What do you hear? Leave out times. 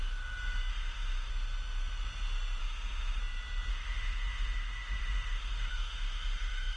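F-100 Super Sabre's J57 turbojet running, a loud high whine over a steady low rumble.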